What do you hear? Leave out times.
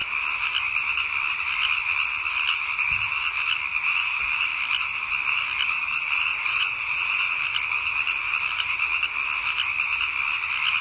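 Dense, steady chorus of frogs croaking, many calls overlapping without a break.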